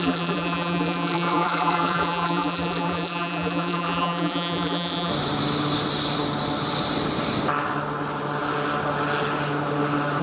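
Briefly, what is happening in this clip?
Jet engine noise on a flight line.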